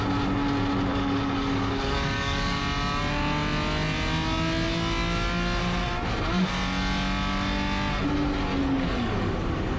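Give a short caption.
Race car engine heard from inside the caged cockpit on track, its revs repeatedly climbing and falling through gear changes and braking.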